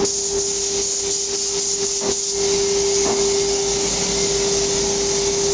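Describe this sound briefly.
Cabinet-making CNC router with dust extraction running: a steady whine over a constant rushing hiss of air, with a few faint brief knocks.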